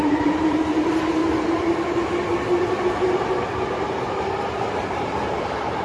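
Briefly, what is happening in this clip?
Maroon Hankyu through-service train pulling out of an underground station and accelerating.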